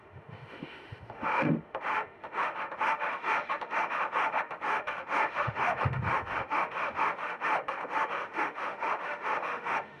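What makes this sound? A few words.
file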